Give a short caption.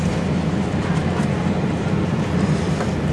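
A steady low mechanical drone, with a few short clicks and knocks from hands wrapping a wet rag around a brass expansion valve and its copper tubing.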